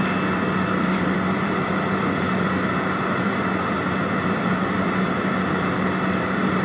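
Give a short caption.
Light aircraft's engine and propeller droning steadily, heard from inside the cabin in flight.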